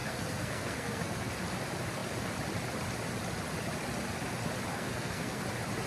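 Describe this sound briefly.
Small forest creek running, a steady rush and trickle of water.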